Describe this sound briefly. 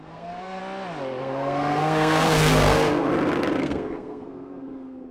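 Porsche Cayman S flat-six on a straight-pipe exhaust (a Fabspeed Super Cup race exhaust with the resonators removed), accelerating hard with repeated rising revs.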